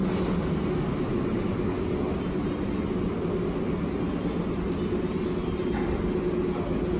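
Plane Train automated people mover, a rubber-tyred train, running into the station behind the platform screen doors and coming to a stop: a steady rumble with a faint hum.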